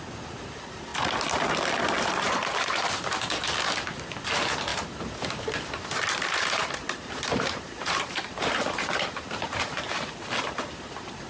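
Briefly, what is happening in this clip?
Plastic-wrapped medical supply packets rustling and crinkling as they are handled and packed into a plastic storage drawer, in irregular bursts with short pauses.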